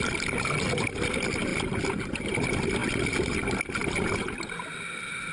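Scuba regulator exhaust bubbles heard underwater: a rough, gurgling rumble of exhaled air. It is busiest for about four seconds and then fades, over a faint steady high tone.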